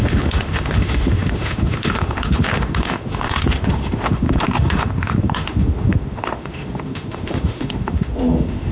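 Live oak wood fire crackling and popping irregularly, with a low rumble underneath.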